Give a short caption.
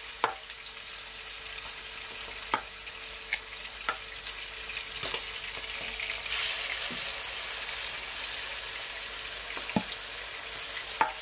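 Seasoned chicken pieces sizzling as they deep-fry in hot oil in a pot. The sizzle swells louder as more pieces are laid in, with scattered sharp pops and clicks.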